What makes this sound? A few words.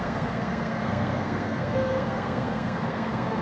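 train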